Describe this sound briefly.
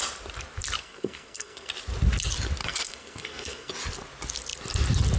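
Close-miked chewing and mouth sounds of someone eating rice and chicken curry by hand, with many small clicks.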